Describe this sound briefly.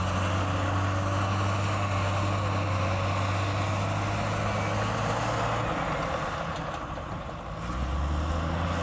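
Heavy earthmoving machine's diesel engine running steadily at a constant low pitch.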